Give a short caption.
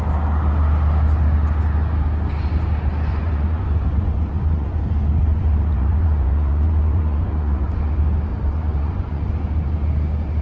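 City road traffic: cars passing on a multi-lane street, their tyre and engine noise swelling and fading several times over a steady low rumble.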